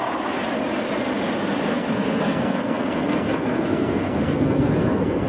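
Jet engines of three F-16 fighters flying past in formation, a loud continuous jet noise whose main pitch sinks lower as they go by.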